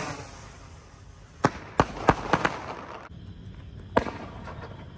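Fireworks: a firework's rushing hiss dies away, then a quick run of sharp cracks and pops comes about a second and a half to three seconds in, with one more crack about four seconds in.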